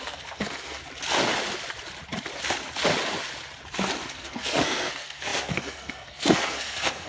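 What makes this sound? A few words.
bucket splash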